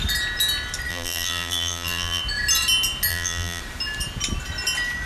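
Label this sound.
wind chime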